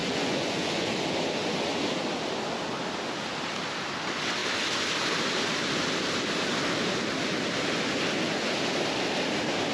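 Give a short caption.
North Sea surf breaking close in on the beach, a continuous rushing wash of waves.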